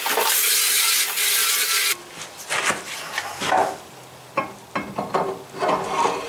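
Hand-work noises on an old cast-iron bandsaw: a rough scraping hiss for about two and a half seconds that cuts off abruptly, then scattered knocks, clicks and rubbing as the lower wheel is turned by hand, with one sharp knock about three and a half seconds in.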